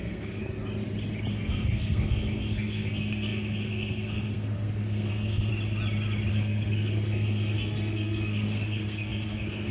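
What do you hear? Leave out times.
Songbirds singing: quick runs of high chirps.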